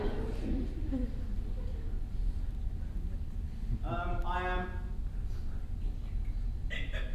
ataka, ranga shankar theatre - bangalor, karnataka, ranga shankar theatre
a second recording at the same location - here an excerpt of a performance
international city scapes- social ambiences, art spaces and topographic field recordings